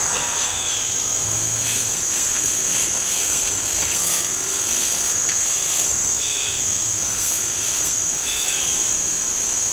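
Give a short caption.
A steady, high-pitched insect chorus drones throughout.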